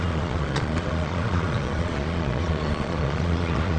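Steady low rumble of a motor vehicle, with two faint clicks near the start.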